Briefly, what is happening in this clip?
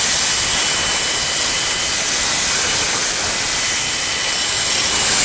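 Cordless drill spinning a steel wire brush over the wet, rusty steel top of a Blackstone griddle: a steady scrubbing hiss with a faint high whine, scouring the loosened rust off the surface.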